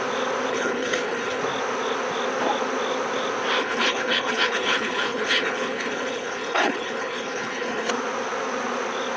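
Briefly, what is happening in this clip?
Honeybees from an opened hive buzzing as a dense, steady hum.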